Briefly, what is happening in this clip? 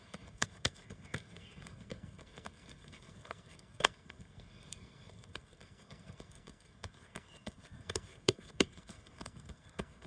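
Hands pressing out pizza dough on a wooden chopping board.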